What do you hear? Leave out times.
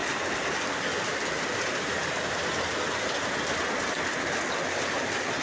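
Heavy rain pouring down steadily, a dense even hiss of falling rain.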